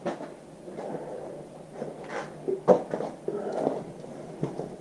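Handling noise from working on a dirt-bike air filter: scattered clicks and knocks with rustling, and one sharper knock about three seconds in.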